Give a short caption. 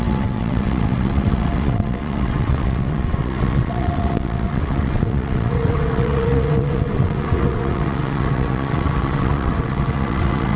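Honda Goldwing sidecar motorcycle cruising at road speed: steady wind rush on the microphone and tyre noise over the running engine.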